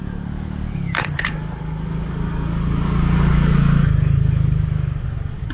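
A motor vehicle's engine passes close by, growing louder to a peak about four seconds in, dropping in pitch and then fading. A quick pair of sharp clicks comes about a second in.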